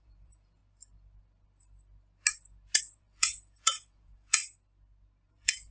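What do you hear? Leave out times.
Miniature circuit breakers in a home distribution board being switched off one after another, each toggle giving a sharp click. About a dozen loud clicks come, some in quick runs of three or four, with fainter clicks between.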